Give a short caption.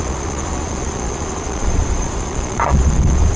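Steady high-pitched trill of crickets with a faint hum of honeybees around an open beehive. A few knocks of wooden hive parts being handled and set down.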